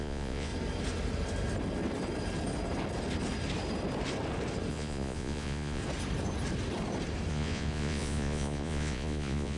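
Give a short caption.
EMD GP30 locomotive's K5LA air horn sounding a long, a short and a long blast.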